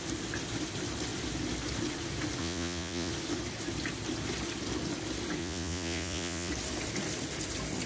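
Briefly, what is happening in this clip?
Steady rain falling on a wet walkway and splashing into shallow puddles, with faint scattered drip ticks.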